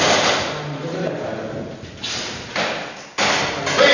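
Indistinct voices in a classroom, with rustling noise and a sudden thud a little over three seconds in.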